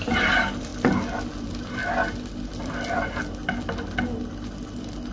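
Butter sizzling as it melts and foams in a non-stick frying pan, with a spatula stirring and scraping it around the pan in a few strokes and tapping the pan lightly a few times.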